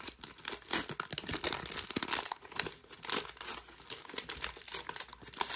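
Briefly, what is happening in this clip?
The wrapper of a 2022 Donruss football hanger pack being torn open and crinkled by hand.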